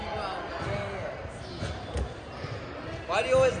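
A volleyball bouncing on a hardwood sports-hall floor, a few thuds about two seconds in, with voices calling out in the hall near the end.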